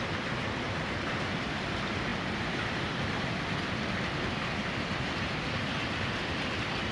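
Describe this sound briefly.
Steady thunderstorm downpour: rain making an even hiss.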